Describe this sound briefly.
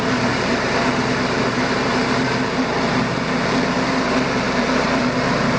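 Cub Cadet 1250 garden tractor's engine running steadily at a constant speed while the tractor is driven across a lawn.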